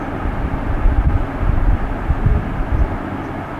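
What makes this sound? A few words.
background noise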